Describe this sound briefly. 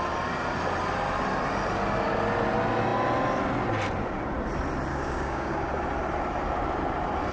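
1930 Graham-Paige's 207-cubic-inch straight-six engine and three-speed manual gearbox, heard from inside the cabin while driving.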